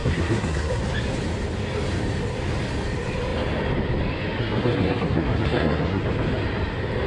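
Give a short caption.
Coal train's hopper cars passing close by at around 60 mph: a loud, steady rumble and rush of steel wheels on rail, with repeated clicks as the wheels cross rail joints.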